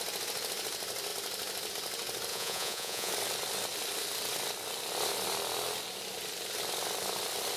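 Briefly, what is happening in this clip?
A butane jet-torch lighter hissing steadily as its flame is held to the cylinder of a small flame-eater (vacuum) engine.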